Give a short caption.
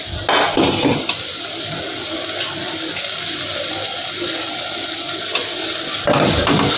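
A wooden spoon stirring and scraping in a terracotta clay pot while a tempering of cumin seeds, green chillies and coriander sizzles in hot fat.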